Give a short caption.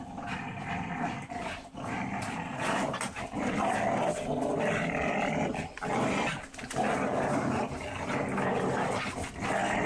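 Dogs growling steadily in play while tugging on a rope.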